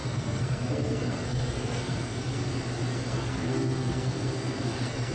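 Steady low mechanical hum with an even hiss of room noise, like air-handling or refrigeration running in a shop interior.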